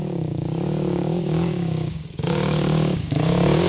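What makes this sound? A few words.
motorcycle engine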